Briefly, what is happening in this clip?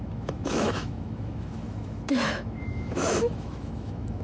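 A woman crying: four short, sharp sobbing breaths, the third the loudest with a brief catch of voice.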